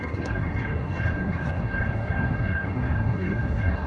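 Norfolk & Western steam-hauled passenger train rumbling along the track as it moves away, with a steady high-pitched whine over the rumble.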